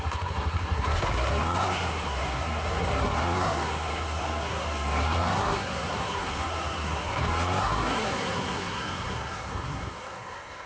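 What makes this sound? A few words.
scooter engine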